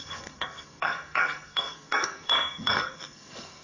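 A small dish tapped repeatedly against a pan to knock chopped dill out: about ten short, ringing clinks, roughly three a second, that stop near the end.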